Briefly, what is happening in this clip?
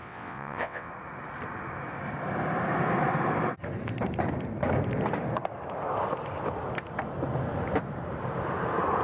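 Skateboard wheels rolling on a concrete skatepark floor, with sharp clacks of the board popping and landing several times.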